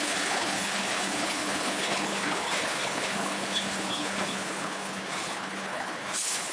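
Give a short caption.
Heavily loaded Mitsubishi Fuso three-axle rigid truck's diesel engine pulling steadily as it climbs past.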